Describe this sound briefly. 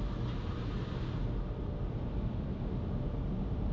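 Superior Tempest car wash dryers blowing, a steady loud rush of air with a low rumble, heard from inside the car.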